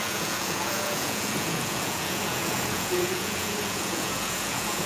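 Pen-style tattoo machine running steadily while its needle dots shading into skin.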